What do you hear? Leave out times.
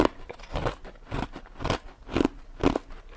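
Teeth biting and chewing through frozen ice discs set with basil seeds.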